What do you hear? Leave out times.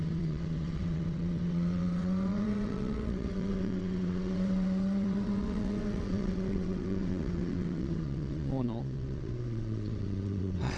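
Sport motorcycle engine heard from the rider's seat.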